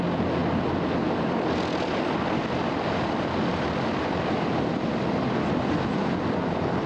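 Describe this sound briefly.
Large four-propeller passenger hovercraft running at speed: a steady, unbroken din of its propellers, engines and rushing air.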